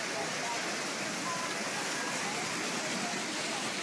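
Shallow surf washing up the beach and around a stranded shark, a steady rushing hiss of breaking, foaming water. Faint voices of people can be heard behind it.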